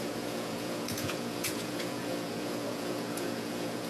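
A few faint, sharp clicks, irregularly spaced, over a steady low hum.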